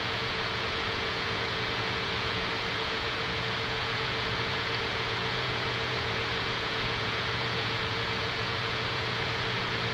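Steady faint background hiss with a low, constant electrical hum underneath: the room tone of the recording, with no other sound.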